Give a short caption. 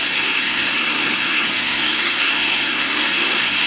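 Electric food processor switched on and running steadily, puréeing chickpeas into hummus; a steady motor whine with a high tone over it.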